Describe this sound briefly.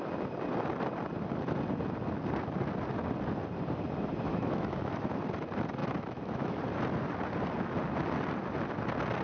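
Heavy wind buffeting the microphone over the steady jet noise of an Airbus A320-232 landing, its IAE V2500 engines.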